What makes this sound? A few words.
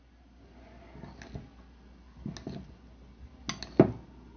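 spoon and bowl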